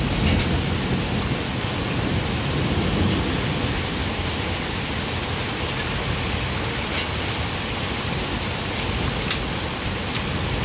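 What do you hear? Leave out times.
Rain that starts as scattered drops.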